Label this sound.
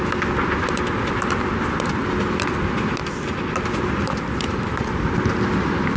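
hockey stick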